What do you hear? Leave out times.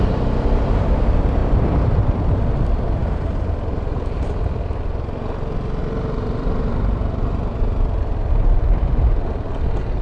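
BMW G310GS motorcycle's single-cylinder engine running steadily on the move, under a constant rumble of riding noise.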